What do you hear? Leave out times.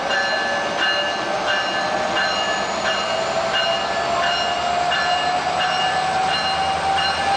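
Metrolink F59PH diesel locomotive and bilevel passenger cars rolling along the platform.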